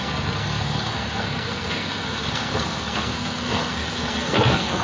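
Hyundai -9 series hydraulic excavator's diesel engine running steadily as the machine swings its bucket back from the dump truck to the trench.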